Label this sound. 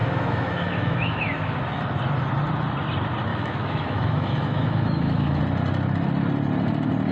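road traffic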